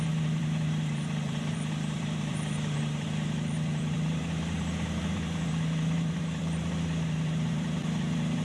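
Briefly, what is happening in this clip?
Heavy diesel engines of a Kenworth log truck and a tracked log loader running, with the engine note stepping up and down several times as the loaded truck moves off through the mud.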